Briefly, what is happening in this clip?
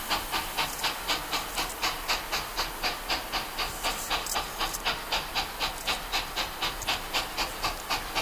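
McCloud River Railroad No. 18, a 1914 Baldwin 2-8-2 steam locomotive, working as it approaches. Its stack exhaust chuffs in a quick, even rhythm over a steady steam hiss.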